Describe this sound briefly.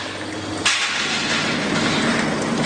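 Roll-forming machinery running as steel rim strip is drawn through its rollers, a steady mechanical hum.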